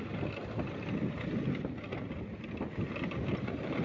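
Wind buffeting the microphone of a moving motorcycle, with a small motorcycle engine running steadily underneath.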